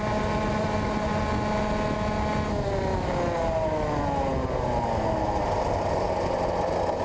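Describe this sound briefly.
Racing kart's engine heard onboard at speed, running high and steady.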